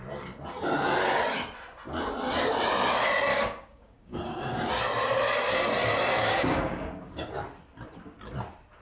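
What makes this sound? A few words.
pig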